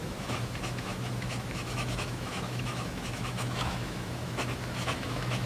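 Pen writing on paper: faint scratching of short strokes as words are lettered by hand.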